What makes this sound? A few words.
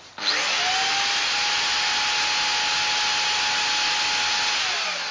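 power drill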